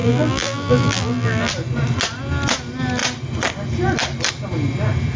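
Plastic action figures knocking against each other and the wooden floor in a play fight, a run of sharp clicks and knocks about two a second, with faint vocal sounds between them.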